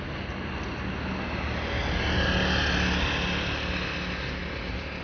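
A passing engine: a steady low hum and rushing noise that swells to a peak about three seconds in, then fades.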